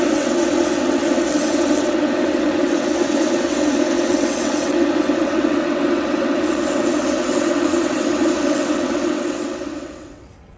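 Steady machine noise that stops near the end.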